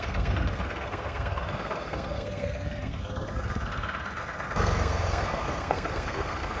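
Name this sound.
tractor engine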